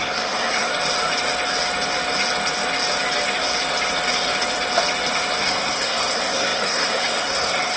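Small metal lathe running, heard faintly and muffled through a sealed camera housing: a steady hiss with a thin constant whine.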